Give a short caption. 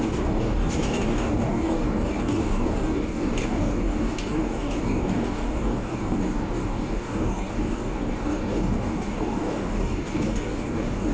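Inside the passenger car of a 1963 PaFaWag EN57 electric multiple unit under way: a steady rumble of wheels and running gear on the rails.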